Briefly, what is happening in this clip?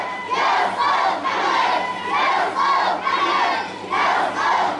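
Crowd of marchers chanting in Arabic.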